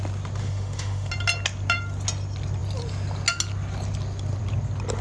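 Metal spoons and forks clinking against glass plates while eating: a scatter of light clinks that ring briefly, several close together, over a steady low hum.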